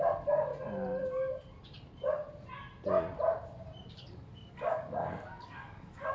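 A dog barking in short repeated barks, about eight over several seconds at uneven spacing, some drawn out into a brief held whine.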